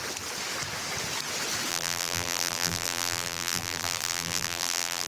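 Steady rush of fast, broken river water running around a fishing kayak's hull as it goes down a riffle.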